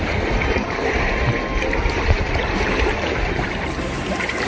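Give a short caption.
Gentle seawater washing among breakwater rocks and tetrapods, with wind rumbling on the microphone.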